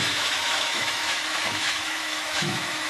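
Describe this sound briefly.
A Robot 2001 toy robot's small electric motor and gearbox running with a steady whirr and hum on its first test run after repair.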